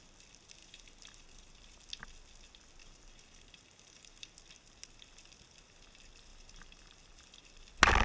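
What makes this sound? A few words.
speargun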